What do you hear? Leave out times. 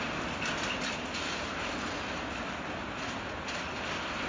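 Railway trains.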